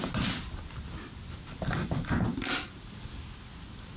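A metal clamp being fitted onto steel square tubing: one sharp click about a third of a second in, then a few lighter clicks and knocks a couple of seconds later.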